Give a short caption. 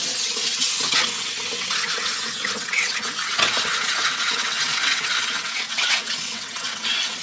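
Kitchen faucet running into a stainless steel sink while dishwasher filter parts are rinsed under the stream.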